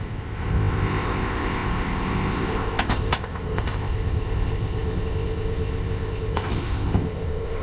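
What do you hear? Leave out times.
John Deere 410G backhoe loader's four-cylinder diesel engine running, its note rising and falling as the loader bucket and backhoe arm are worked. Several loud clunks break through.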